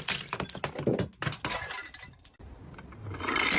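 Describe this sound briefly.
Glass bottles tumbling down concrete steps and smashing.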